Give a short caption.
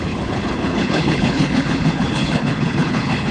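Freight train cars rolling past with a steady rumble, their wheels clacking over the rail joints.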